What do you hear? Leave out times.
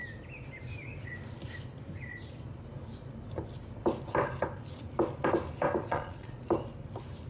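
Wooden spoon beating a thick cheesecake filling in a ceramic bowl, knocking against the side of the bowl in two quick runs of strokes.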